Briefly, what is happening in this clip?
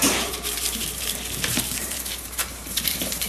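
Kittens playing with a feather wand toy.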